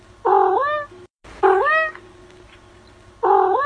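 Cat meowing three times, each meow about two-thirds of a second long and rising then falling in pitch.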